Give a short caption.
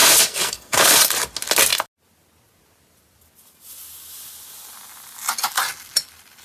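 Hands squeezing, stretching and kneading slime: wet squelching with a stream of sharp air-bubble pops and crackles.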